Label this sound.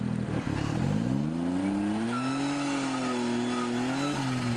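car engine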